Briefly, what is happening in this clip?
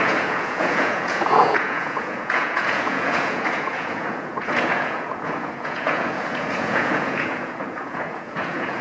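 A large plastic silo-bag sheet rustling and crackling continuously as a horse walks with it draped around her legs, with a few dull thuds.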